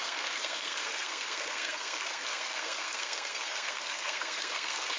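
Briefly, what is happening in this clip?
Water cascading down a small waterfall over mossy rocks.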